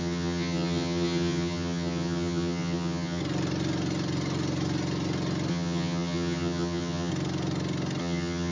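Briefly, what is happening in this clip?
Small boat's engine running steadily under way across floodwater.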